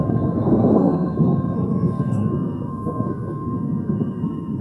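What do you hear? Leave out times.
Wind buffeting the microphone in uneven gusts while hanging from a parasail high above the sea, with a faint steady tone above the rush.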